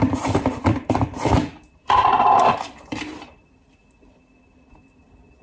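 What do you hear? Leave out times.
Quick light clicks and rattles of a plastic scoop and tub as clear whey protein powder is scooped out.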